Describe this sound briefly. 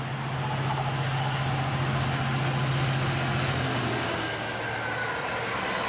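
A train passing at speed.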